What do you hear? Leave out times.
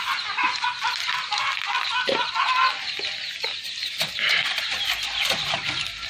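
Chickens clucking in short repeated calls.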